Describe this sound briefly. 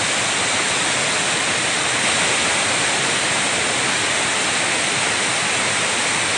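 Waterfall in spate, heavy muddy water pouring over rocks: a steady, even rush of falling water.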